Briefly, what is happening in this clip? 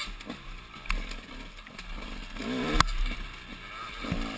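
Dirt bike engine running hard, its pitch rising and falling as the rider works the throttle, with a few sharp knocks along the way.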